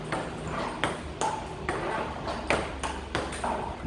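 Table tennis balls fired by a ball robot bouncing on the table in a quick, steady series of sharp pings, about two to three a second, some with a short ring. A low steady hum, likely the robot running, sits underneath.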